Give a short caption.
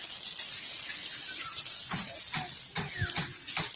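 Water from a garden hose spraying onto pebbles and soil: a steady hiss dotted with many small splashes and clicks.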